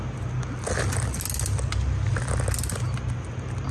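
Torque-wrench ratchet clicking in short runs as a bolt on a Ford 5R55S transmission solenoid pack is run down to 71 inch-pounds, over a steady low hum.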